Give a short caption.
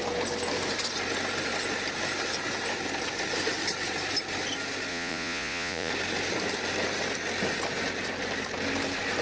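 Komatsu D31P bulldozer's diesel engine running steadily, with a continuous metallic rattling and scattered clicks over it.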